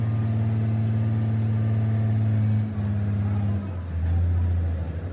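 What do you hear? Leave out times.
Truck engine running steadily at raised speed.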